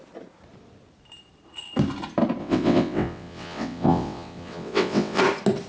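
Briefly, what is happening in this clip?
Plastic S-shaped airlock on a bucket fermenter of beer gurgling and plopping as carbon dioxide pushes through its water.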